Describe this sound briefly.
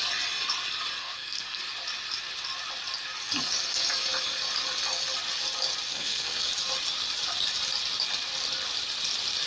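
Tomato slices sizzling in hot olive oil in a frying pan: a steady hiss with many small pops.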